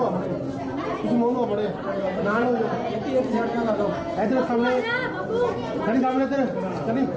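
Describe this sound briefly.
Crowd chatter: several people talking at once, men's and women's voices overlapping.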